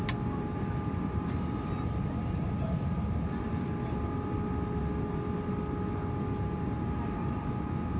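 Cabin noise of an Airbus A321 in flight, heard inside the cabin at a window seat by the wing. A steady deep rush of airflow and engine noise runs under steady engine whine tones. A single sharp click comes just under half a second in.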